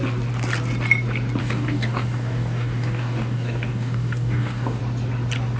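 Soft crackles and small clicks of crusty pastries being handled on a ceramic plate, with one sharp click about half a second in, over a steady low hum.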